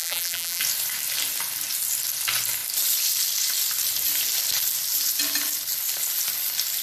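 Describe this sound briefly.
Masala-coated catla fish steaks sizzling steadily as they shallow-fry in hot mustard oil on a tawa, with a few sharp pops from the oil now and then.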